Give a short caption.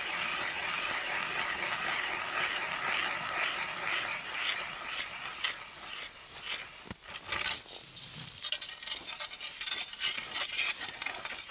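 Hand ice auger drilling through river ice: a steady rasping scrape of the blades shaving ice as it is cranked round.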